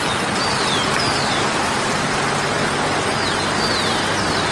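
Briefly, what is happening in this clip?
Distant road traffic.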